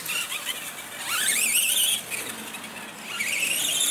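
Radio-controlled trucks' motors whining as they drive on grass, the high whine rising in pitch as a truck speeds up, once about a second in and again about three seconds in.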